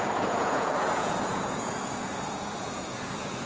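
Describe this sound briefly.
Small DJI Mavic Pro quadcopter flying away, its propellers giving a thin high whine.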